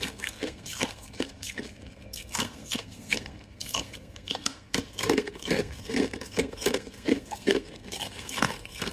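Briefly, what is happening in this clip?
Hard clear ice being bitten and chewed.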